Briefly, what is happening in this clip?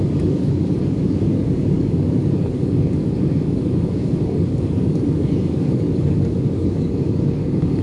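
Jet airliner cabin noise in flight: the steady low rumble of the engines and the airflow past the fuselage, heard from inside the passenger cabin.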